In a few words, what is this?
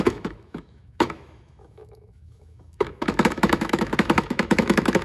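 vacuum filter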